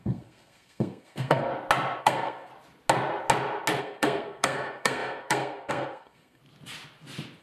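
Knocking on wooden boards: a few spaced knocks, then a steady run of sharp knocks about two and a half a second, ending with two softer ones.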